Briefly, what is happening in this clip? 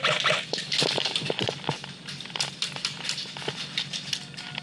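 Airsoft guns firing: a dense, irregular clatter of sharp clicks in bursts, over steady rustling.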